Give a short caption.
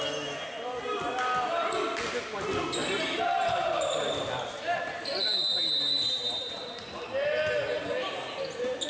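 Busy, echoing gymnasium during volleyball play: players' shouts and chatter, with volleyballs bouncing and being struck on the hardwood court.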